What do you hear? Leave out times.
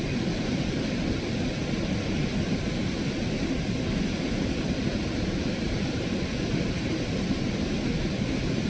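Steady wind rumble on the microphone, a low, gusty noise that holds at the same level throughout.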